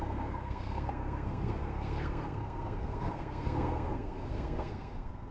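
Royal Enfield Himalayan's single-cylinder engine running steadily as the motorcycle is ridden along a dirt track, heard from the rider's seat.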